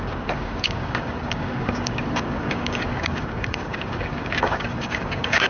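Small metal parts clicking and clinking as a metal bracket, screws and a screwdriver are handled and set down on a wooden bench: a string of short sharp taps, with a louder clatter near the end.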